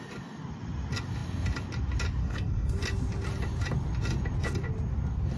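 Hand ratchet clicking as a nut is run onto the bolt at the trim cylinder mount of a stern drive, irregular ticks about two or three a second. A steady low rumble sits underneath from about half a second in.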